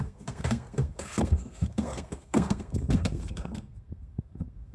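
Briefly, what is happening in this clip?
German Shepherd and kitten play-fighting on a wooden floor.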